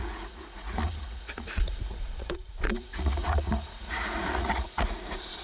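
Inflatable river raft in choppy water: irregular splashing and slapping of water against the raft, with low rumbling and a few sharp knocks, about four of them from one and a half seconds in.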